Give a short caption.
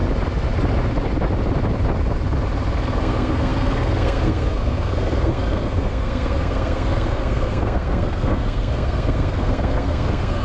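Steady low rumble of a vehicle on the move, unbroken throughout.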